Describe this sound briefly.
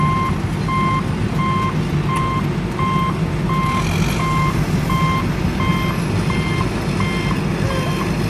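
Truck-style reversing-alarm beeping: one even tone repeating at a steady rate, over a steady low engine rumble.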